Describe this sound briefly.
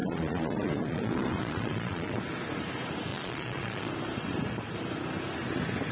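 Wind rushing on the microphone over the running engine of a moving motor scooter.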